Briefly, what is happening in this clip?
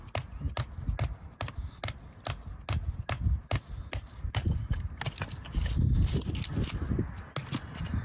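Batoning kindling.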